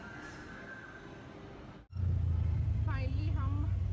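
A spinning amusement ride running, a steady rushing noise with a faint high whine. About halfway through this cuts abruptly to the low steady drone of an auto-rickshaw's engine heard from inside the cab, and a woman starts talking about a second later.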